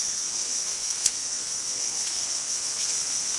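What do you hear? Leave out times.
A steady, high-pitched insect chorus that holds on one pitch throughout.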